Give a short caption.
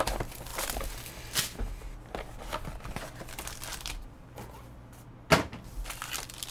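Foil trading-card pack crinkling and being torn open by hand, with repeated crackling of the foil wrapper.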